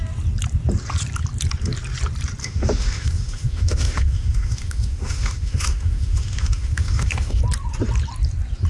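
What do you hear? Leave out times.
Hands squishing and kneading raw chicken wings in a wet soy-and-chili-sauce marinade in a metal bowl: irregular sticky squelches and slaps.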